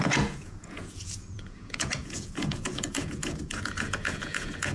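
A handling knock at the start, then a run of quick, irregular clicks as a screwdriver turns down the screw that clamps a Railblaza rail mount onto a boat's stainless rail, the screw drawing into the captive nut underneath.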